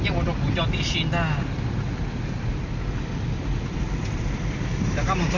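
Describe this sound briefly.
Steady low road and engine rumble inside the cabin of a moving vehicle, with a man speaking in short stretches over it.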